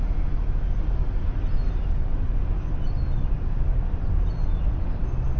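Harbour ambience: a steady low rumble with faint, short high chirps scattered through it.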